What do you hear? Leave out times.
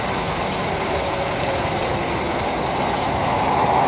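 Street traffic going by.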